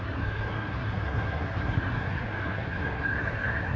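Airbus Beluga's twin General Electric CF6 turbofan engines running up for the takeoff roll: a steady low rumble under a thin whine that rises slowly in pitch as the engines spool up.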